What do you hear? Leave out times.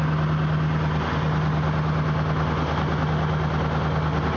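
A fishing boat's inboard engine running steadily underway, a constant low drone heard from on board.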